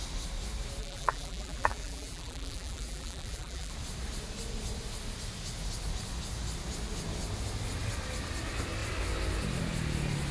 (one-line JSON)
{"title": "KaiNan High School of Commerce and Industry - soundwalk", "date": "2013-07-20 18:37:00", "description": "walking in the street, Zoom H4n+ Soundman OKM II", "latitude": "25.04", "longitude": "121.52", "altitude": "13", "timezone": "Asia/Taipei"}